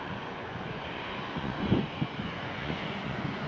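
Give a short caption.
Jet engines of a Ryanair Boeing 737 running at taxi power: a steady jet hiss.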